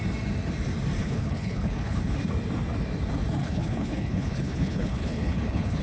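Empty freight train of hopper cars rolling past at speed: a loud, steady rumble of steel wheels on rail.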